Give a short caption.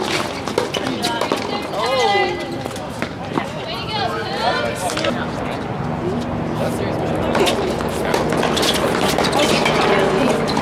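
Tennis balls being struck by racquets in a doubles rally.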